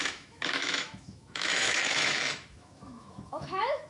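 A ring of dominoes toppling in a chain reaction on a wooden table: rapid, dense clicking clatter that comes in three waves and stops about two and a half seconds in.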